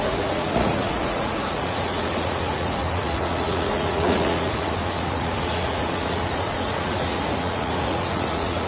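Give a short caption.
Aluminium die casting machine running: a steady hum under an even hiss, with a few short knocks spread through.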